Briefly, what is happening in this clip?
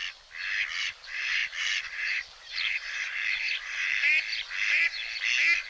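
Ducks quacking. It opens with a quick run of short quacks.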